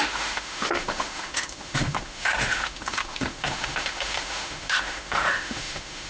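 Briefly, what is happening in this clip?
Irregular clinks, knocks and rattles of metal cooking gear and a tin can being handled and set out, including a tin's lid being peeled back.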